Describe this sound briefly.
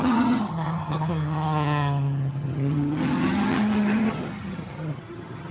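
A modified car's engine revving hard in repeated swells while drifting, with tyre squeal from the spinning tyres.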